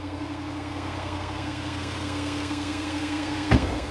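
6.4-litre Hemi V8 of a Ram 2500 pickup idling steadily just after starting. Near the end comes one loud thump, a door of the truck shutting.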